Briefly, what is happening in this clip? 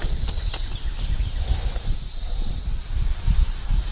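Cordless power driver run in short spurts to back bolts out of a small engine's plastic air-filter cover and shroud, with clicks and clatter of the tool and plastic parts being handled, over a steady low rumble.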